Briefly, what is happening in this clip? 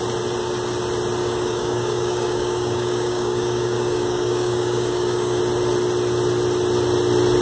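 1966 Admiral PK1369 vacuum-tube black-and-white TV humming steadily as it warms up just after switch-on, the mains hum growing gradually louder.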